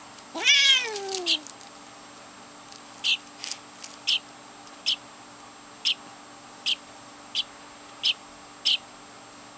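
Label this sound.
cat and bird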